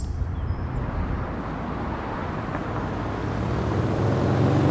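A road vehicle approaching: a steady rushing traffic noise with a low rumble that grows gradually louder. A brief high chirp sounds right at the start.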